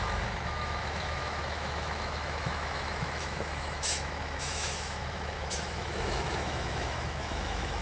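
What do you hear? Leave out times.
Freightliner hi-rail dump truck engines running with a backup alarm beeping steadily.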